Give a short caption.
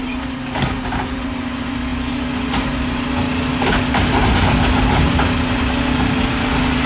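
Garbage truck with a McNeilus front-loading body and Curotto-Can arm running at the curb. The engine revs up and back down, the way a refuse truck's engine speeds up to drive the arm hydraulics.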